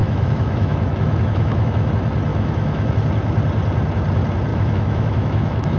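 International semi truck's diesel engine idling at about 500 rpm, a steady low rumble heard from inside the cab.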